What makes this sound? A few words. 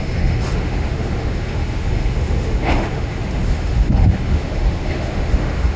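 ambience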